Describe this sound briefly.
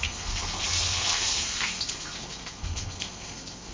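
Giant mozzarella cheese sticks sizzling steadily in hot frying oil in a pan, with light crackling. The sticks are fried through and ready to be taken out.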